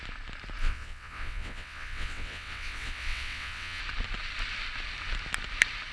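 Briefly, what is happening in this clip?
Santa Cruz Bronson mountain bike's tyres rolling fast over wet dirt and gravel trail: a steady hiss and crackle, with sharp clicks and knocks from the bike over bumps and low wind rumble on the microphone.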